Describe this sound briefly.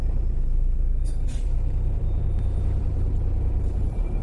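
Heuliez GX 127L city bus heard from inside the passenger cabin while driving: a loud, steady low engine and road rumble.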